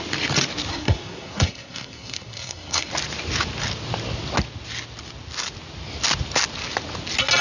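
A series of irregular sharp knocks and cracks, with a quick rattling cluster near the end.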